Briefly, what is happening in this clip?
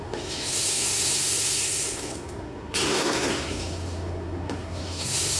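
One-millimetre activated carbon beads poured from a plastic bucket into a clear Deltec FR-509 carbon reactor tube, filling it to the top.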